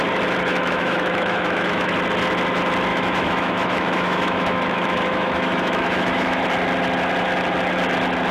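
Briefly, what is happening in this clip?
Fishing boat's engine running loudly and steadily.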